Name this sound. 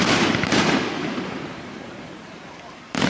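fireworks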